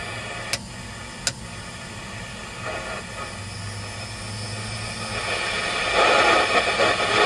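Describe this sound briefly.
Midland 5001z AM CB radio.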